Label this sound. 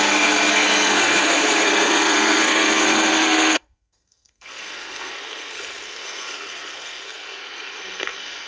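washing machine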